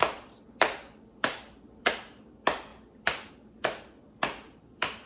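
Hands patting the thighs to keep a steady beat, about ten even pats at a little under two per second.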